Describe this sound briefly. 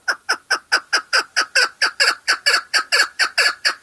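Chukar partridge (lal keklik) giving its rally call: a run of clucking 'chuck' notes that begin soft and widely spaced.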